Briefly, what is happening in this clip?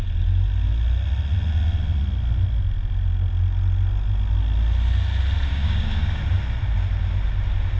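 A car driving, heard from inside the cabin.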